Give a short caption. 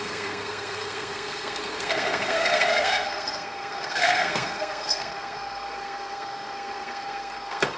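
IMA geared-head drill press running with a steady gear whine.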